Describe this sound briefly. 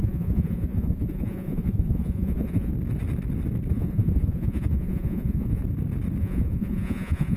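BMW F800GS parallel-twin engine running steadily at cruising speed on a gravel road, recorded on board with a heavy, even rumble of wind on the microphone.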